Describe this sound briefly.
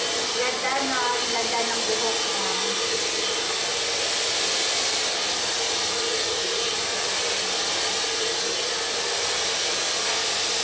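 Hand-held hair dryer running steadily, a constant rush of air with a steady motor hum beneath it.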